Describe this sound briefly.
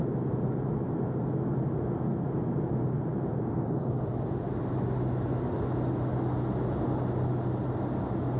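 Steady cabin drone of an MD-87 airliner in cruise, heard inside the cabin next to its rear-mounted Pratt & Whitney JT8D turbofans: rushing air noise over a steady low engine hum.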